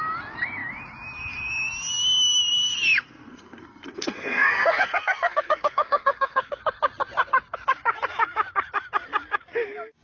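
A child's long, shrill scream rising in pitch, cut off about three seconds in, then a short crash as a small bike hits a muddy puddle. Then high-pitched laughter in quick, even bursts, about five a second, for several seconds.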